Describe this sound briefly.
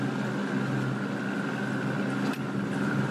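Boat motor idling with a steady hum.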